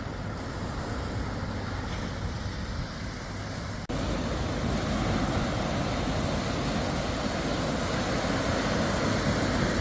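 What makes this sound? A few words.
ocean waves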